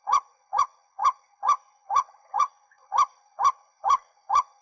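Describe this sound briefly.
White-breasted waterhen calling.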